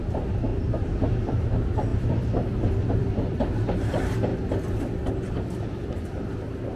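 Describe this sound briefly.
Metro escalator running.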